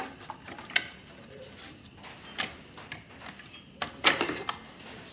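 Clicks and knocks of an air conditioner's circuit board and its plastic bracket being handled and set back into the unit, with a louder cluster of knocks about four seconds in, over a steady high-pitched whine.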